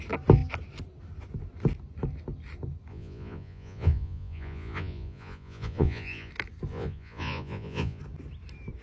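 Handling noise of hands working wire and a stick against a plastic bucket: irregular clicks, taps and scrapes, a few of them sharper knocks.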